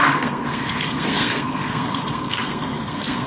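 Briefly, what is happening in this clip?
Close-up eating sounds: chewing and squishing of wet rice and raita, with scattered small clicks like utensils or fingers against a plate.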